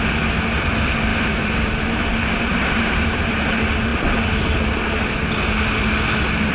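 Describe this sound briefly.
Jet ski engine running steadily while cruising across choppy water.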